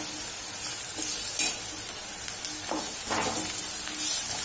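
Golden-brown onions and ginger-garlic paste sizzling in hot oil in a metal kadai, with a perforated metal spoon scraping and clicking against the pan several times as they are stirred and fried.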